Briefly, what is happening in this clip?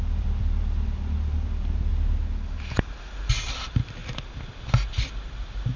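Steady low rumble on the camera's microphone while the motor yacht cruises under way.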